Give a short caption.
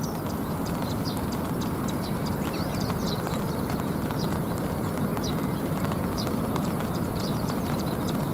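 Steady rushing noise of rain and flowing river water, with many short high-pitched ticks scattered irregularly throughout.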